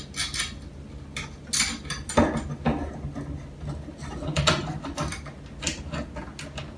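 Scattered small clicks and scrapes of hands working the plastic laser unit of a goose deterrent against its mounting bracket while lining up and starting a set screw by hand.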